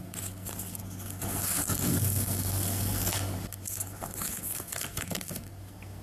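Paper being handled: a paper cut-out marker and its paper strip rustling and crinkling, with a stretch of rustling about a second in and a quick run of crinkles and taps near the end.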